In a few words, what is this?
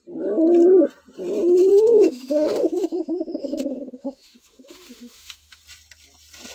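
pigeon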